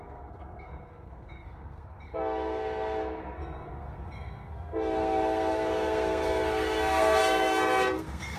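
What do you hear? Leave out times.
Diesel freight locomotive's air horn sounding a chord in three blasts: long, short, long.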